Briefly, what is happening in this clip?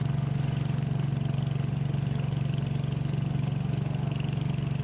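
A small engine running steadily.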